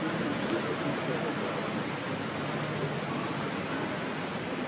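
Steady outdoor hiss with a thin, constant high-pitched tone running through it; no distinct events.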